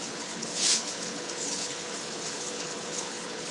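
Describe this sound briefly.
Steady hiss with a faint hum, and a few soft, brief wet handling sounds from gloved hands kneading and shaping a ball of suluguni cheese curd.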